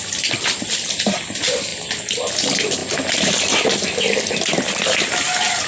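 Water splashing and trickling in a container that a hose runs into, an uneven run of splashes and drips.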